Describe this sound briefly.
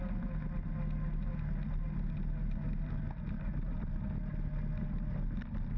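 Engine of an off-road vehicle running close to the microphone as it drives a dirt trail, its pitch rising and falling with the throttle.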